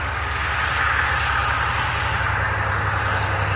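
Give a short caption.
GM G22CU diesel-electric locomotive's two-stroke diesel engine running with a steady low drone, growing steadily louder as the locomotive approaches, hauling a passenger train.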